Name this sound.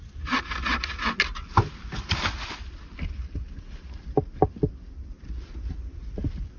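scraping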